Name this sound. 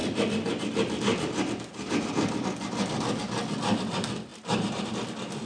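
drywall saw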